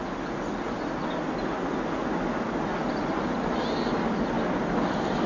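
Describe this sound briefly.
Distant LNER K4 steam locomotive working a goods train up the gradient, heard as a steady rumble that grows gradually louder as it approaches, with a few faint bird calls.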